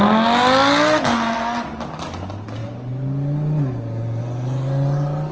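Lamborghini Huracán V10 revving hard as the car accelerates away, the pitch climbing steeply, then dropping at an upshift about a second in. A second Huracán, an STO, follows past with its V10 at a steadier, quieter note.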